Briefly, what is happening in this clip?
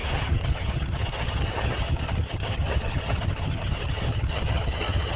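Chime steam whistle of Iowa Interstate 6988, a Chinese-built QJ 2-10-2 steam locomotive, blown as a chord of several notes for two long blasts, its pitch sagging between them.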